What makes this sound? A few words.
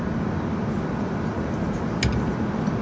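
aircraft cabin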